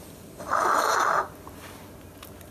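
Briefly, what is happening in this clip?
A soft, wet mass squashed under a hand on a tiled floor.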